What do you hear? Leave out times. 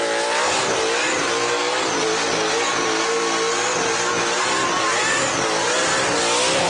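Supercharged big-block V8 of a Holden VE Commodore doing a burnout, held high in the revs with the pitch wavering up and down, over the steady scream of rear tyres spinning against the road.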